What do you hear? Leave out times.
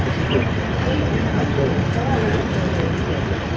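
Outdoor crowd noise: many people talking at once, none of it clear enough to pick out words, over a steady low rumble with scattered clicks and knocks.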